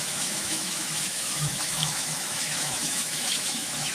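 Kitchen faucet running steadily into a stainless steel sink, the stream splashing onto a plastic cutting board lying in it.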